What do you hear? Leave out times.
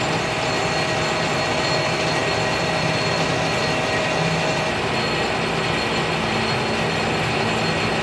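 Metal lathe running under power while machining a steel part, with a steady whine over the rumble of the motor and gears.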